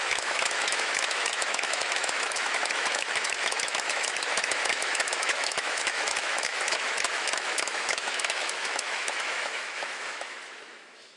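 Audience applause, many hands clapping, dying away near the end.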